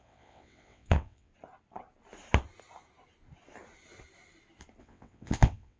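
A dog nosing and digging at a plush dinosaur squeaker toy: soft fabric rustling broken by four sharp thumps, the loudest a doubled knock near the end.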